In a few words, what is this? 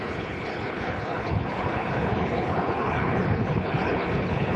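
jet engine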